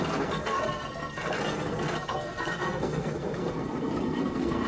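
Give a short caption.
Foden steam traction engine working as it drives slowly past, a continuous mechanical clatter with scattered louder knocks.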